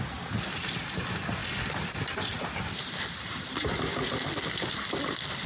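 Food simmering and bubbling in a deep pan under a glass lid. About four seconds in, a few knocks as the glass lid is lifted off the pan.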